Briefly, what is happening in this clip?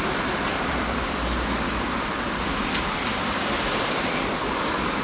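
Steady city road traffic: cars and other vehicles running past, swelling and fading slowly.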